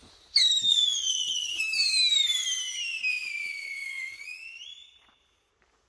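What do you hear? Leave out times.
Funke Silber Heuler (FLH-2) P1 howler firework: faint crackling from the lit charge.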